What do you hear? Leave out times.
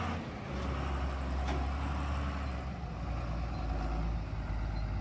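Heavy diesel engines running with a steady low hum.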